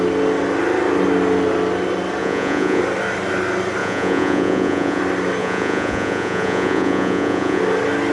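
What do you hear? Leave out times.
Hoover Total Home Pet upright vacuum running steadily, its motor hum repeatedly dipping and recovering in pitch as it is worked back and forth over carpet, with a rushing of air over the hum.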